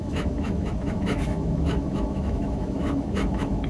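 Black pigment-ink fineliner pen scratching short shading strokes on cold-press watercolour paper, faint, about three strokes a second.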